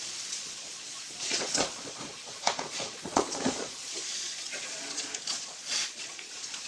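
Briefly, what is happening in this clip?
Branches cracking and snapping, with leaves rustling, as an African elephant pulls at a tree.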